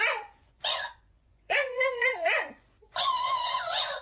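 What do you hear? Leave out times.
Shiba Inu making whining, howl-like vocalisations in short bursts, each answered by a mimicking plush toy that plays the sound back at a higher pitch, six bursts in all.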